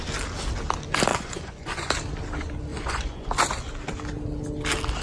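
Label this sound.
footsteps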